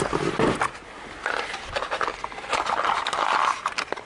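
A small cardboard parts box being handled and opened: cardboard rustling and scraping with a few sharp clicks.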